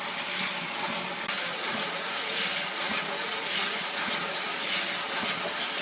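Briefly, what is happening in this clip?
Electric concrete mixer running, its steel drum turning over a wet cement-and-sand load: a steady hum under a constant gritty rattle and slosh.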